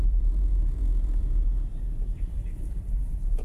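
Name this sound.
car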